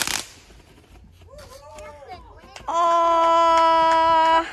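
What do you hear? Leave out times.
Ground fountain fireworks spraying sparks with a dense, loud crackle.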